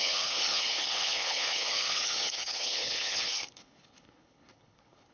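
Power drill with a twist bit boring into a wooden board, enlarging a pilot hole. The motor runs steadily with a wavering whine as the bit cuts, then cuts off suddenly about three and a half seconds in, leaving faint clicks.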